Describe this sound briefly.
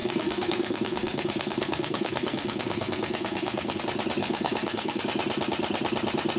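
Small scratch-built single-acting model mill engine with a spool valve, running steadily on compressed air: a rapid, even run of exhaust puffs over a steady air hiss.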